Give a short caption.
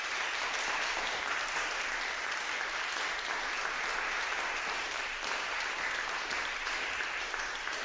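Audience applauding.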